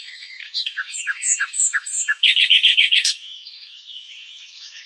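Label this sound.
nightingale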